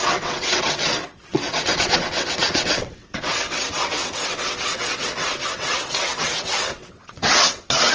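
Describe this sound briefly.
Hand sanding block with sandpaper rubbed back and forth over the cut edges of OSB board, in runs of rasping strokes broken by short pauses.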